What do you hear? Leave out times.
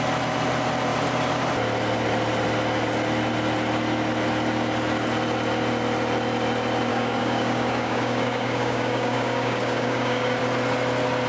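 GM TDH-5303 transit bus's two-stroke Detroit Diesel engine running steadily under way.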